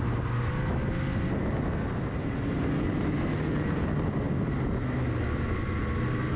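Ski-Doo snowmobile engine running at a fairly steady cruising pitch along a packed trail, heard from on board with track and wind noise.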